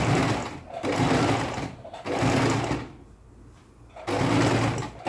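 Singer electric sewing machine stitching in five short runs of about a second each, stopping and starting between them, with a longer pause a little after halfway.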